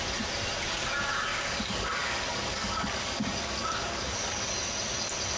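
Outdoor ambience: a steady background hiss with a few faint bird chirps, and a thin high steady whine that begins about three-quarters of the way through.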